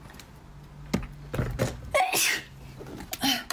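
A frozen pink wrap being twisted and wrung to free small frozen ice balls: crackling and a couple of short squeaks, with sharp clicks as balls drop onto a plate.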